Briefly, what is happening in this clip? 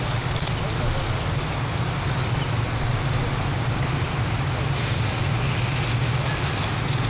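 Insects trilling in the trees, a steady high buzz with a faint regular pulse, over a low steady rumble.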